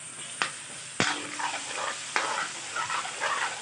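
Hot oil sizzling in a metal wok. About a second in, chopped pieces go in with a clack and the sizzling grows louder and crackly, while a metal spatula knocks and scrapes against the wok as it stirs.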